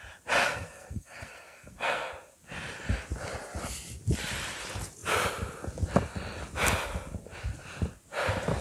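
Heavy breathing close to the microphone, a rasping breath roughly every second, from a person walking uphill through snow.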